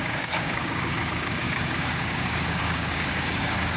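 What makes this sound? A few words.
tractor engine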